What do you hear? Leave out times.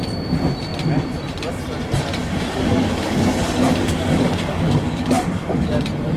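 Push-pull train of TRI N-type coaches pulling out and rolling past at close range, wheels clicking over the rail joints.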